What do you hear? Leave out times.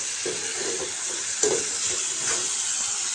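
Chicken masala with chopped tomatoes sizzling in hot oil in a metal kadai while being stirred, a steady frying hiss with irregular scrapes of the spoon through the pan and a few sharp knocks against its side.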